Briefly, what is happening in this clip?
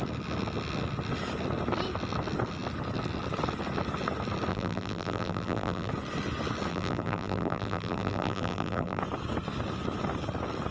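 A motor vehicle running steadily while travelling along a road, with wind rushing over the microphone.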